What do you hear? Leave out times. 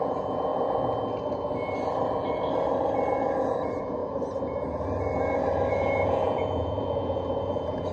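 1/14-scale Komatsu WA470 RC wheel loader working, its mechanical whine rising and falling in pitch as it digs and moves.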